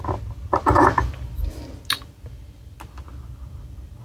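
Small handling noises on a desk as a bamboo-handled ink tool is picked up and brought to the page: a brief rattle at the start, a cluster of knocks and rustling about a second in, then a single sharp click a second later and a fainter one near the end.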